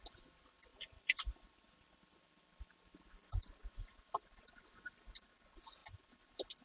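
Snap-off utility knife drawn along a steel ruler, slicing through laminated vinyl sticker on Sintra PVC foam board: faint, short scratchy cutting strokes, with a sharp click about one and a half seconds in and a brief pause before a quick run of strokes.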